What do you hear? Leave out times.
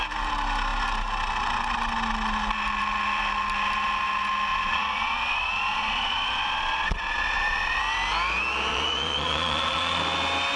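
ARRMA Typhon 6S brushless electric motor whining under throttle, its pitch climbing as the buggy speeds up and sinking as it backs off, over and over.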